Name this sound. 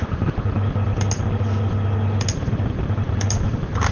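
computer mouse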